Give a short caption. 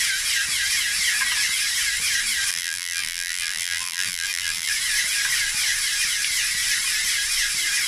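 Motor-driven LEGO Technic pneumatic pumps running steadily: a high mechanical whir that pulses rapidly and evenly with the pump strokes.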